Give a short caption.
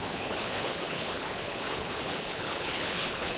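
Severe thunderstorm straight-line winds driving heavy rain: a loud, steady rush of wind and rain.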